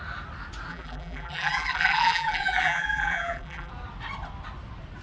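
A rooster crowing once, a loud call about two seconds long in the middle, with hens clucking around it.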